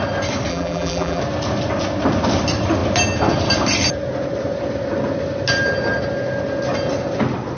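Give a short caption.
Candy rope sizing machine running, its knurled metal rollers turning with a steady hum and rumble and occasional clinks.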